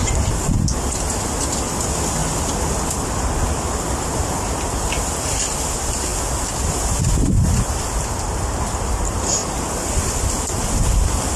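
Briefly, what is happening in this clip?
A spade scooping and scraping soil and tipping it into a plastic plant pot to heel in a laurel.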